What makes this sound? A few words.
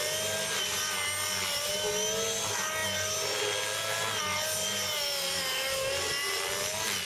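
RC helicopter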